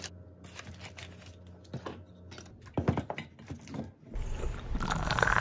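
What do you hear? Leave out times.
Plastic delivery bag crinkling and rustling, and plastic takeout food containers being handled and opened, with scattered sharp crackles and clatters.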